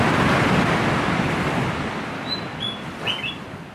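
A wash of surf-like noise, loudest at the start and slowly fading away, with a few short, high bird chirps over it in the second half.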